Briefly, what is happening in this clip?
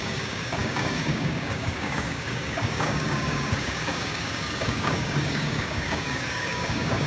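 Semi-automatic box packing (cartoning) machine running: a steady mechanical clatter and hiss.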